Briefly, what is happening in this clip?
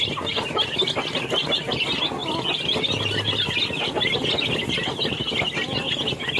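A pen full of young chicks peeping constantly while they feed, in many short, high, overlapping chirps.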